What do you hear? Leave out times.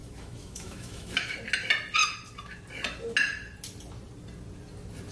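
A knife and fork clinking and scraping on a ceramic dinner plate as meat is cut: repeated short, ringing clinks.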